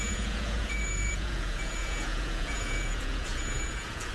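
Reversing alarm beeping steadily, about once a second, over the loud low running of a heavy vehicle's engine.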